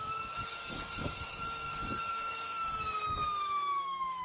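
HGLRC Aeolus 2306.5 2550KV brushless motor spinning a 5.1-inch three-blade propeller on a thrust stand, throttle ramped to full and back down. Its high whine rises in pitch during the first second, holds at full throttle, then falls away over the last second and a half.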